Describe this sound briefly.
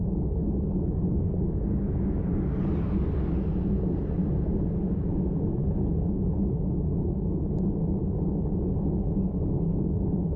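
Steady low rumble of wind buffeting a helmet-mounted action camera's microphone during a slow bicycle climb, with road noise.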